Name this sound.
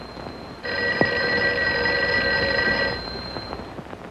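telephone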